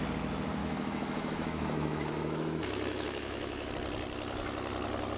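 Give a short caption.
Straight-piped John Deere six-cylinder diesel tractor engines running steadily while pulling moldboard plows, heard in three clips cut together.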